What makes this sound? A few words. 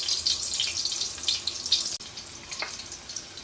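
frying food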